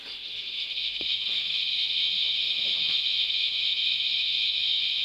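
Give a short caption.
Cicada chorus.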